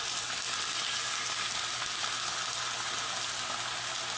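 Tilapia fillets frying in hot oil in a nonstick pan: a steady sizzling hiss with fine crackles as fresh fillets are laid into the oil.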